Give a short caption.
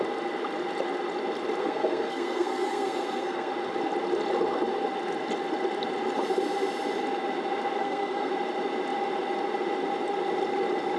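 The plant's intake pumps running, heard underwater at the intake screen bars: a steady hum holding a few constant tones over a churning water noise.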